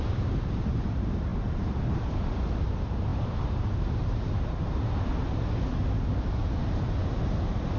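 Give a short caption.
Steady wind noise on the microphone mixed with the tyre and road noise of a car driving at an even speed.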